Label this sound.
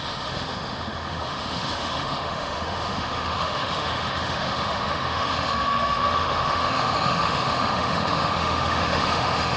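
diesel locomotive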